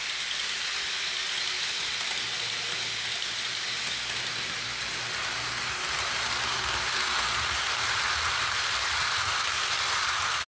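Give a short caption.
HO scale model train running on its track: a steady rattling whir of metal wheels on rail with the motor's hum. It grows louder as the train passes close.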